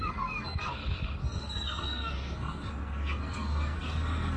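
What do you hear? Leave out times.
A flock of ducks and gulls calling continually with short honks and quacks.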